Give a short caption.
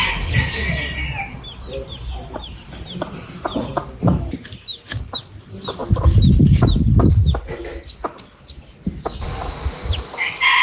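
Chickens clucking.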